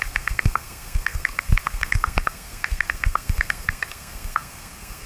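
Frantic typing on a keyboard: rapid, uneven key clicks with dull thumps, growing sparser over the last two seconds.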